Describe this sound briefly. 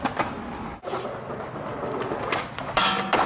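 Skateboard wheels rolling on concrete, broken by sharp clacks of the board popping and landing. The sound changes abruptly several times where one clip cuts to the next.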